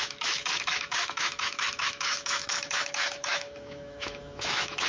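Trigger spray bottle squirted rapidly over and over, a quick run of short hissing sprays at about five a second, then a pause and a few more near the end. It is misting the sanded ash tabletop to raise the grain before a final smoother sanding.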